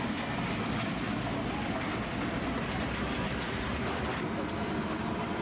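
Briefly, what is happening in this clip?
Masala vadas deep-frying in a large kadai of hot oil: a steady sizzling, bubbling hiss, with street traffic noise underneath.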